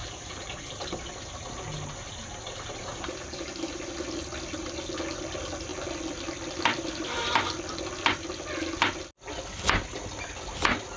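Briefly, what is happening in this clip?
A cleaver slicing carrot and potato on a round wooden chopping board.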